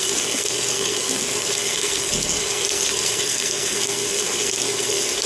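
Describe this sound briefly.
Water pouring from the fill inlet of a Hotpoint HTW240ASKWS top-load washer into its stainless steel basket and onto the clothes, a steady splashing rush over a steady hum as the washer fills.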